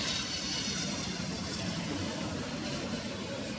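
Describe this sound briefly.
Korean Air Boeing 777 on final approach with gear down, passing low overhead.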